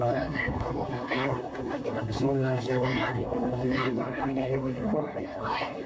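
Several people talking at once, their voices overlapping in loud, steady chatter.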